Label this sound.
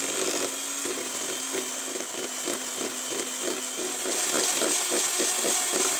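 hand mixer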